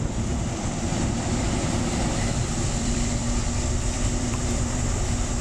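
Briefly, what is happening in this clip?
The car ferry Kakeroma's diesel engines running steadily while it holds at the pier.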